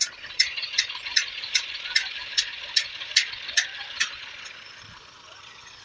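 Regular sharp ticking, about two and a half ticks a second, over a faint hiss. The ticking stops about four seconds in, and a few faint short chirps sound above the hiss.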